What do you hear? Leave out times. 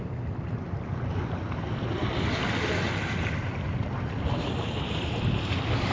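Water splashing and washing over the rocks at the river's edge in three surges, with wind rumbling on the microphone.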